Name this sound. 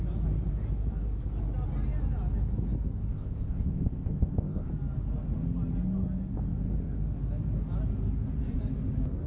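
motorcycle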